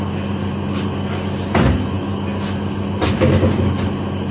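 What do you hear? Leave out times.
Kitchen cupboard doors and cookware being handled: scattered light clicks.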